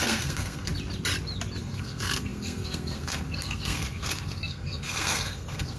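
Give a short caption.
Manure-and-rice-husk-charcoal planting mix being scooped into plastic polybags.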